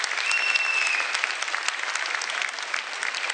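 Audience applauding steadily in a concert hall, with a single high whistle held for about a second near the start, falling slightly in pitch.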